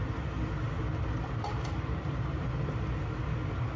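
Steady low rumble of a gas hob under a wok of fish-head curry heating up, with one sharp clink of a utensil against the pan about one and a half seconds in.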